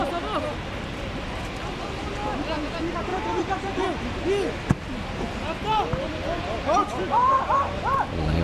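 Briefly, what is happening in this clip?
Pitch-side sound of a football match.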